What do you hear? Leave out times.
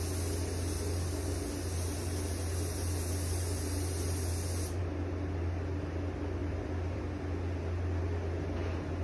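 Air spray gun hissing as it lays a colour coat on a bumper.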